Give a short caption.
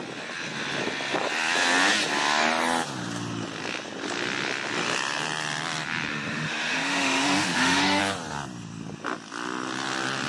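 Several motocross bike engines revving, their pitch rising and falling over and over as the riders open and shut the throttle, with more than one bike often heard at once.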